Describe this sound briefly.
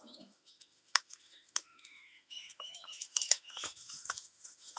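House crows feeding at bowls and scraps on concrete: scattered pecks and crunches.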